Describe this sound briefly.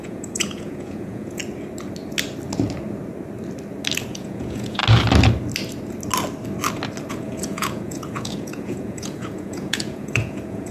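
A person biting and chewing a lump of edible clay (nzu): crisp crunches and clicks at an uneven pace.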